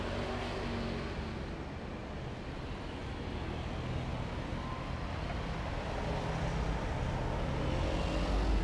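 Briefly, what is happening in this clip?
Road traffic going by on the street.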